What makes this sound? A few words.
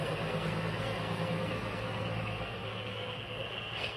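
truck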